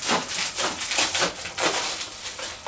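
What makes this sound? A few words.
bubble wrap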